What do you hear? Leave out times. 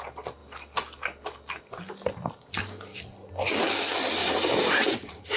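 Close-miked eating of bibimmyeon, Korean spicy cold noodles.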